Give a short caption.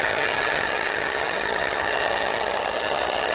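Radio-controlled scale model semi-truck running steadily, a continuous engine-like drone with a steady whine.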